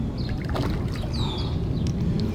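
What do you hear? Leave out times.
Outdoor ambience of a pond edge: a steady low rumble of wind and handling noise on a chest-worn microphone, with a few faint clicks and several short, high bird chirps that fall in pitch.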